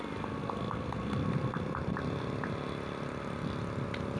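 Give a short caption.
Zenoah G-38 single-cylinder two-stroke gas engine of a quarter-scale radio-control biplane running steadily at low throttle as the model taxis on grass.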